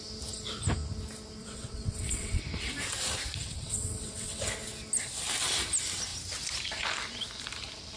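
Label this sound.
puppy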